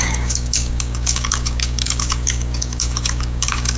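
Computer keyboard keys clicking faintly in a quick, irregular run of keystrokes as a word is typed.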